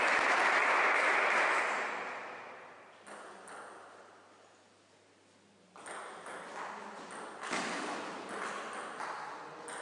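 Table tennis rally in a hall: the celluloid ball clicks off the rubber paddles and the table, starting about six seconds in, at about two hits a second. Before it, a loud wash of noise fades away over the first two or three seconds.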